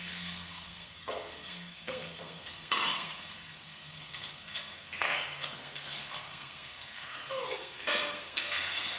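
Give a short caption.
Food frying with a steady sizzle in a stainless steel pot on a portable gas stove, stirred with a metal ladle that clinks sharply against the pot several times.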